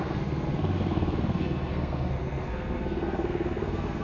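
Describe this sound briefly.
Motor vehicle engines running steadily.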